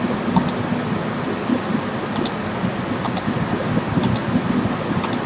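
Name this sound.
computer mouse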